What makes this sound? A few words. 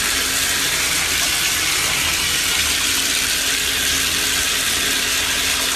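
water tap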